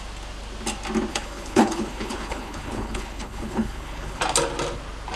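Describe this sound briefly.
Irregular small clicks and metallic clinks of hand tools and metal fittings being handled while the fuel pressure regulator is fitted to the firewall.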